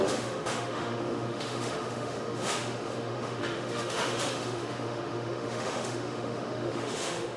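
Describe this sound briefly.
Irregular metal clanks and knocks from handling a V8 engine hanging on an engine hoist, scattered through most of the stretch, over a steady background hum.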